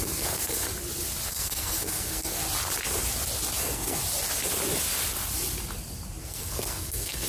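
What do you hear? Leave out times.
Bougainvillea branches and leaves rustling and snapping as a person pushes into the bush and cuts at it: irregular sharp snaps and rustles, some louder than others.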